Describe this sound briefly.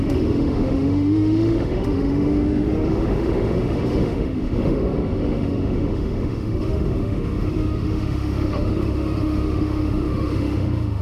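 Small vehicle engine running as it is driven across rough pasture.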